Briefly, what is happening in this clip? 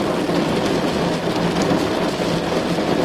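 Steady rain falling during a thunderstorm.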